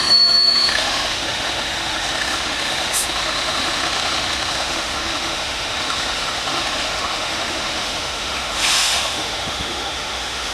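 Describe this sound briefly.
Distant diesel engine of a six-wheeled trial truck working as it crawls over a steep dirt slope.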